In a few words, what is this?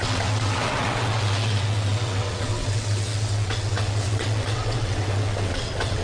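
train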